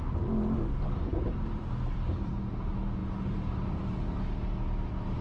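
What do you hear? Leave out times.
Mercedes-AMG SL55's 4.0-litre biturbo V8 running under way with its sport exhaust open, the engine note steady.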